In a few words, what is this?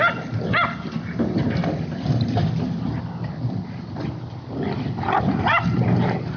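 dog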